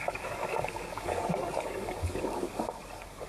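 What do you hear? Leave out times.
Pool water heard underwater, stirred by a swimmer's kicking feet.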